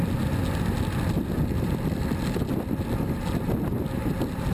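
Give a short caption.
Steady, loud wind rushing and buffeting over a bicycle-mounted action camera's microphone while riding along at speed, mixed with tyre-on-road noise.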